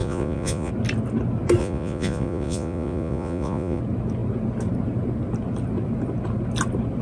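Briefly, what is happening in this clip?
A person chewing and biting broccoli, with scattered small clicks and a few sharper knocks.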